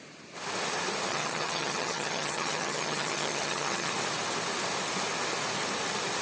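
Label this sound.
stream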